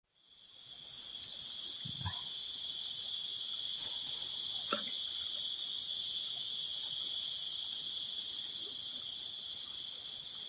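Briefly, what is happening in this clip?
Steady chorus of forest insects: a continuous high-pitched buzzing drone at several pitches at once, unchanging throughout.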